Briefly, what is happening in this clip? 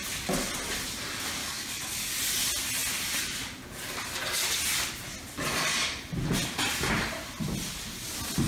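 Long strips of coated pneumatic cloth rustling and sliding over a cutting mat as they are handled, in faint intermittent swishes with a few soft knocks.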